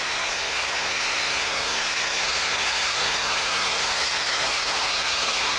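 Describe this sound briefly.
Norfolk & Western 611 steam locomotive (J-class 4-8-4) venting steam from its cylinder cocks as it rolls slowly in: a steady hiss that grows gradually louder.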